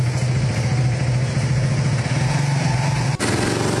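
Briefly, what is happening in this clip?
Italjet Dragster 200 scooter's single-cylinder engine idling steadily with a rough note.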